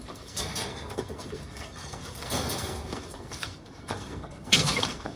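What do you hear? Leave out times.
Domestic pigeons cooing in a loft, under the scattered knocks and clatter of pigeon drinkers being handled and set into the nest boxes.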